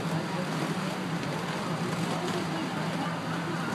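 Steady hum and rush of an inflatable bounce house's electric air blower running continuously to keep it inflated.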